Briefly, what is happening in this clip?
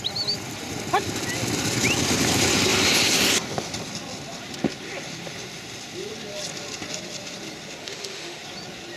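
Outdoor background with faint voices.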